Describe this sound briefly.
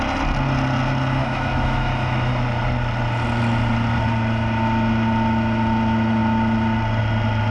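Motorcycle engine running on the road, its pitch rising and falling gently with the throttle, under steady wind and road noise.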